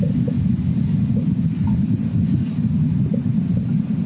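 A steady low rumble fills the background, with a few faint light taps as a wooden spatula stirs chicken and tomato in a stainless steel frying pan.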